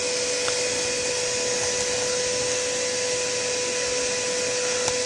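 Steady electrical hum: one constant tone with fainter higher tones over an even hiss.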